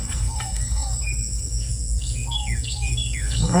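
Garden ambience: a few faint, short bird chirps, more of them in the second half, over a steady high insect trill.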